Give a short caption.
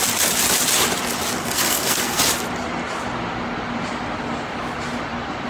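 Outdoor ambience: a steady low hum under a constant haze.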